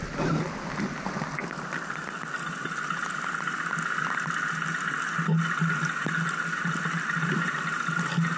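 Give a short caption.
Underwater sound heard through a camera's waterproof housing: a steady high hum over a low drone, with scattered clicks and knocks.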